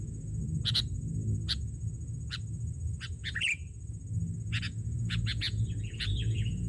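Recorded sooty-headed bulbul (kutilang) calls used as a lure: short, sharp chirps, irregular at first and coming faster in the second half, with a brief run of chatter about five and a half seconds in. Underneath run a steady high-pitched hiss and a low rumble.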